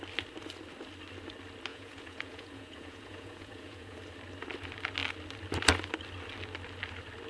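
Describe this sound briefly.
Bicycle riding over a dirt forest track, heard from a camera on the bike: a steady low hum and rustle of tyres on dirt and dry leaves, with many small clicks and knocks from bumps.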